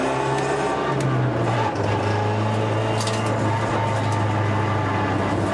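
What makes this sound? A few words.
car engine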